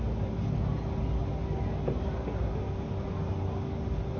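Steady low hum and background noise of a busy open-air food court, with one sharp knock about two seconds in.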